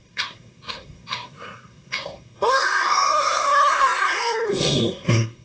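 A few short taps about twice a second. About two and a half seconds in they give way to a loud, high-pitched, drawn-out scream lasting about two seconds, rising and then slowly falling in pitch. A short low grunt comes just after it.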